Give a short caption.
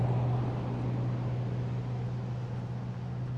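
Car engine hum and road noise from a moving car.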